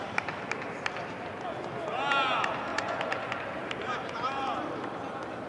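Football training-pitch sound: players' voices with two short, rising-and-falling shouted calls, one about two seconds in and one near the end, over a steady scatter of sharp knocks from balls being kicked.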